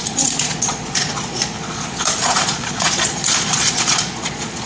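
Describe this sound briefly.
Kitchen knife cutting a tomato held in the hand.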